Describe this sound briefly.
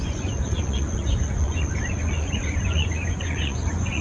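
Small birds chirping in many quick, busy calls over a steady high-pitched insect drone, with a low steady rumble underneath.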